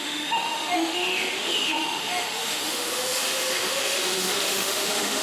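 Keihan 2200-series electric train pulling out of the platform, its motor whine rising steadily in pitch as it picks up speed. There are a few sharp knocks in the first second or two.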